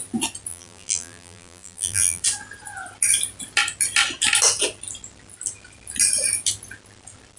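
Two people eating noodles: irregular chewing and mouth noises, with light clicks of a fork against a plastic plate.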